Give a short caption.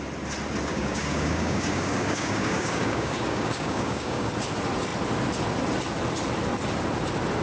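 Combine harvester running while cutting rice: a steady engine hum under a dense mechanical rattle from the cutting header and reel.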